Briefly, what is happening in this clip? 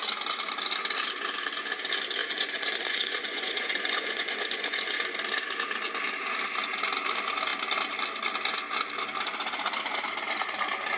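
The Dodge Ram SRT-10's 8.3-litre V10, built for nitrous, idling steadily. It comes through a small microphone with almost no bass.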